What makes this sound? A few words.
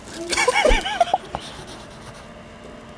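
breathing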